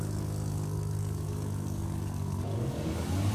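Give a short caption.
Drag car engine in an early-1970s Toyota Corolla idling steadily.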